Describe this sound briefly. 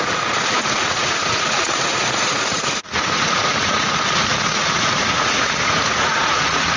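Heavy rain pouring down with a steady, dense hiss.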